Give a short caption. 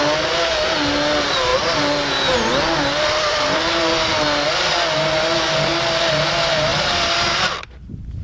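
DeWalt FLEXVOLT brushless cordless chainsaw cutting through an old wooden fence post. Its electric motor whine wavers in pitch as the chain bites into the wood.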